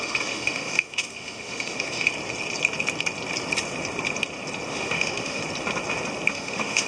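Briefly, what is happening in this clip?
Bacon frying in an iron skillet.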